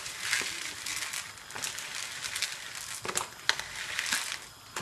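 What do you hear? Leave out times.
Arborio rice being poured bit by bit from its bag into a plastic tub: dry grains trickling in uneven spurts, with the bag crinkling and a few sharper ticks of grains hitting the tub.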